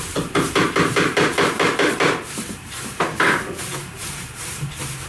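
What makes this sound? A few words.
upholstery stuffing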